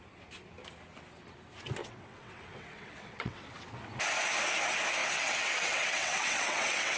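A few faint clicks over quiet background, then a loud, steady hiss starts abruptly about halfway in and cuts off sharply near the end.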